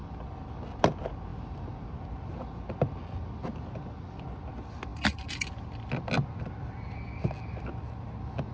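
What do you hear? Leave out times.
Small metal pry tool clicking and scraping against the plastic puddle light lens and its door-panel housing while the light is worked loose: scattered sharp clicks.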